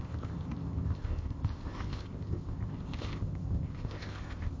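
Wind rumbling on the microphone over a kayak on choppy water, with small scattered splashes of water lapping against the plastic hull.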